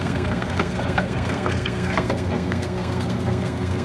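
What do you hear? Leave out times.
Hard-rock gold ore processing plant running: a steady hum of electric motors under continuous rattling and frequent sharp cracks of ore being crushed and ground.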